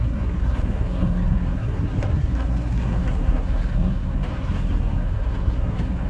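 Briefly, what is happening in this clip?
Outrigger fishing boat's engine running steadily while the boat is under way at sea.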